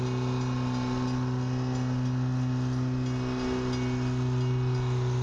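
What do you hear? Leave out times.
Diesel engine of a slow-moving rail work train running steadily as its flatcars roll through a grade crossing.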